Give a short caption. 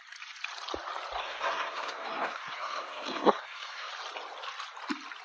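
Small waves lapping and gurgling against the rocks at the water's edge, rising and falling irregularly.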